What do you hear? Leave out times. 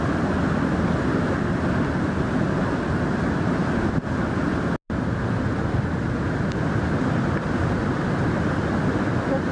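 Waterfall and rushing white water, a steady loud rush of noise.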